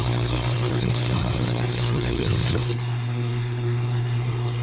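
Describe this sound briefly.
Mr. Heater Big Maxx MHU50 gas unit heater's combustion air blower running with a steady hum.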